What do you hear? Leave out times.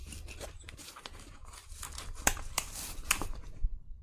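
Hands working a fabric backpack while a drone-mount kit is bolted through it: rustling and scraping of the padded nylon cloth with many sharp clicks and snips, in uneven bursts over a steady low hum.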